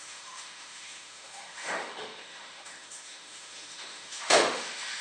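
Mostly quiet, with one soft short sound about two seconds in and a sudden sharp knock about four and a half seconds in, the loudest thing here.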